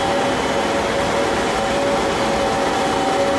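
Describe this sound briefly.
Canister vacuum cleaner running steadily with a held whine as its upholstery nozzle is drawn over a fabric sofa.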